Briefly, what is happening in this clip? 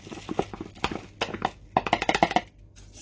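Rinsed, drained basmati rice poured from a plastic colander into a wide stainless-steel pot, pushed out with a wooden spatula.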